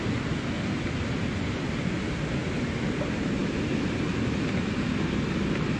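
Rain-swollen floodwater rushing and churning over a low concrete wall, a steady, unbroken rush of water.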